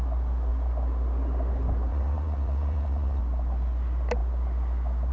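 Steady low rumble of wind on the microphone, with one short sharp click about four seconds in.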